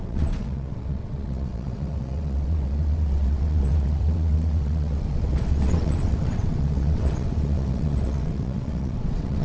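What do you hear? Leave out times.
Caterpillar C13 ACERT diesel engine of a NABI 40-SFW transit bus running under way, heard from the back seat inside the cabin as a loud, steady low drone. Short sharp rattles or clicks come now and then.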